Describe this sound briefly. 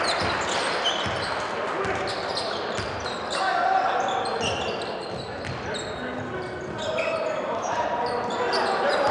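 Basketball being dribbled on a hardwood court during live play, with short, repeated bounces amid voices shouting and calling in a large hall.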